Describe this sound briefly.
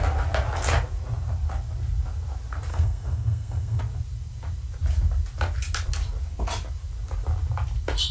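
Kittens playing with a Catit plastic ball-in-track toy: scattered knocks, clicks and rattles as the toy is batted.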